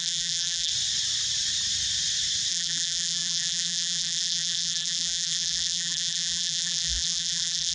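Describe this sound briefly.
Steady high-pitched drone of an insect chorus, unbroken and even in level.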